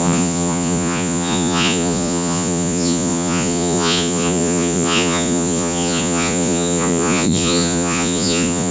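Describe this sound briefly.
Steady high-pitched chorus of insects such as crickets, with scattered faint clicks and ticks and a few soft thumps.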